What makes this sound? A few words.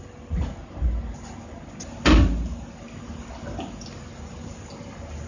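frying pan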